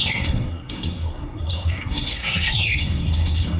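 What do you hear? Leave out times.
Several birds chirping and calling in a dense run of short notes, with a few louder whistled notes, over a steady low rumble.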